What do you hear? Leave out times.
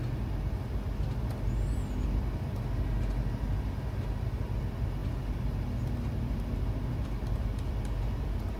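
Steady low rumbling background noise, even throughout.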